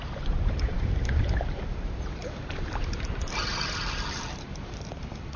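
Low wind rumble on the microphone with water moving in the shallows at the creek edge, and a short splash about three seconds in. A few faint clicks come just before the splash.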